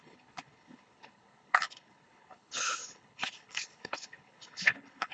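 Sticker books and paper sticker sheets being handled on a tabletop: faint scattered paper rustles and light clicks, with a brief paper slide about two and a half seconds in.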